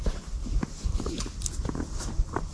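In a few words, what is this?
children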